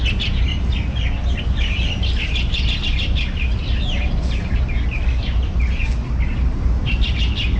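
Many small birds chirping in quick, overlapping calls, thinning out for a moment about five seconds in and picking up again near the end, over a steady low rumble.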